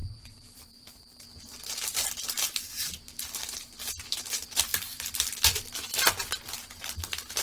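A single thump just after the start, then a foil trading-card pack from Panini Threads football being torn open, its wrapper crinkling and crackling in the hands for about six seconds.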